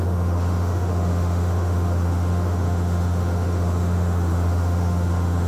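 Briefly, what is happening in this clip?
Case tractor engine pulling a four-bottom plow through the soil, running under steady load at a constant, low, even pitch.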